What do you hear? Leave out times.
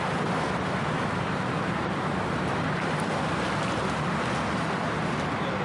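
Steady outdoor background noise: a continuous low rumble with a hiss over it and no distinct events.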